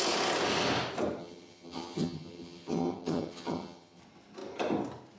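Cordless impact wrench running on a bumper bolt, stopping about half a second in, followed by several separate clanks and knocks of tools and metal parts.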